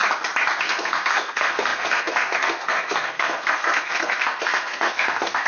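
Audience applauding: many hands clapping at once in a dense, steady applause.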